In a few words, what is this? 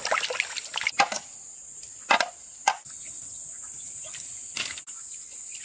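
water splashing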